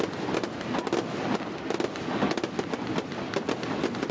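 Fireworks going off in a steady crackling and popping, many sharp cracks a second with no let-up.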